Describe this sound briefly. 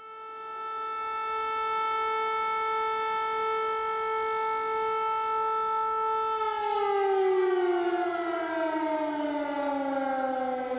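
City civil-defence sirens sounding a long tone in tribute to the fallen, not as an alarm.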